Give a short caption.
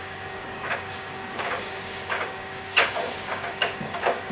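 Irregular light clicks and ticks as a milling machine's spindle and ER collet nut are turned back and forth by hand, over a faint steady hum.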